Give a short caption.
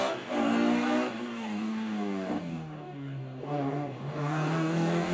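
Hill-climb race cars driven at full throttle.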